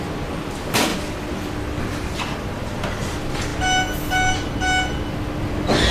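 Helsinki metro train's door-closing warning: three short, evenly spaced beeps about three and a half seconds in, over a steady hum from the standing train. A single sharp click comes about half a second in, and a louder rush of noise starts near the end.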